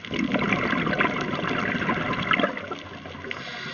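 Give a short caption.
Scuba diver breathing through a regulator underwater.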